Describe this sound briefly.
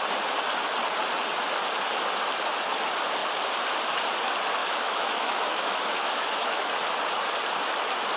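Shallow mountain river rushing over stones: a steady, unbroken rush of running water.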